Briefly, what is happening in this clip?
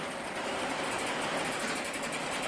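Narrow-gauge diesel locomotive's engine running steadily at idle.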